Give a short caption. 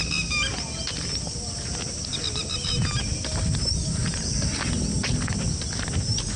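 Footsteps of someone walking on dry sandy ground, over a steady high drone of insects, with a few short bird chirps.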